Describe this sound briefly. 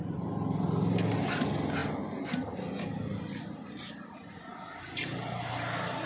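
Iron rod scraping and grating around the inside of a galvanized metal bucket as sugared shikanji water is stirred in ice, its base starting to freeze into slush.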